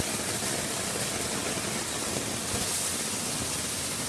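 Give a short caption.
Bean color sorter running, a steady mechanical noise with red beans streaming down its feed chutes and no breaks or changes.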